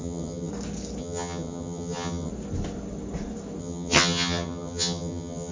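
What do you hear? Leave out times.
Several faint knocks and clatters of kitchenware being handled.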